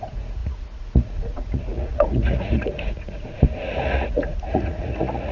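Water rushing past the housing of an underwater fishing camera towed through the water: a steady low rumble with bursts of hiss and four sharp knocks spread through it.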